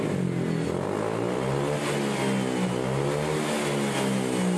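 Honda PCX 160 scooter's single-cylinder engine revved up and down several times through an SKR aftermarket racing exhaust, its pitch rising and falling with the throttle. The exhaust note is mellow ("adem"), the milder second version of the muffler built to the owner's request.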